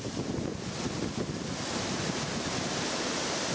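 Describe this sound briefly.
Hurricane wind blowing hard through trees with driving rain, buffeting the microphone. The noise is loud and steady.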